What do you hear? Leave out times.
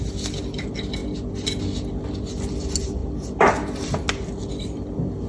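Small steel parts of a Tanfoglio Stock 2 pistol slide clicking and clinking as they are worked out by hand with a pin punch.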